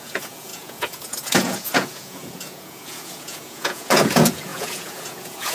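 Light clicks and knocks of fishing gear being handled on a boat, with two sharp, loud knocks close together about three and a half seconds in.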